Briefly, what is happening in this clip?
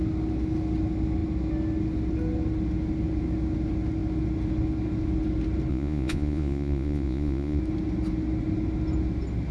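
Cabin noise inside a Boeing 767-300ER taxiing: a steady engine drone with a low rumble beneath.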